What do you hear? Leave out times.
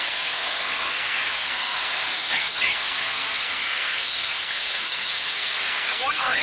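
Ford Escort Mk II rally car's Pinto four-cylinder engine heard from inside the cabin under hard acceleration. The revs rise sharply again and again through gear changes over a steady hiss of road and wind noise.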